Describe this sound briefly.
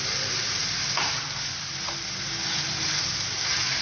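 Cubed chicken sizzling in hot oil in a metal frying pan while a spatula stirs it, scraping and tapping against the pan in sharp ticks at irregular moments.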